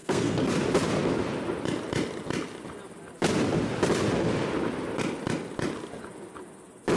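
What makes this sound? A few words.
fireworks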